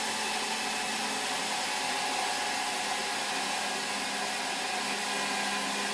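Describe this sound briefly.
Personal countertop blender running to blend a green vegetable juice smooth.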